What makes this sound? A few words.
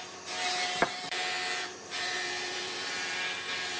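power tool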